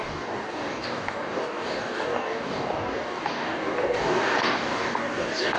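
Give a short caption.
Footsteps on brick paving.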